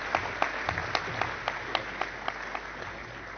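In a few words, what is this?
applause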